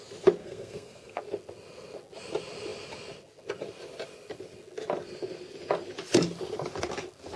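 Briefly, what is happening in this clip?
A hard plastic battery box being handled and closed over its battery and wiring: scattered clicks and knocks of plastic parts and cable connectors.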